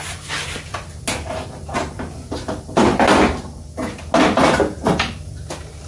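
Hand tools being handled at a workbench: a handsaw being put away and another picked up, a run of irregular knocks and clatters, the loudest about two and a half seconds in and again a second and a half later.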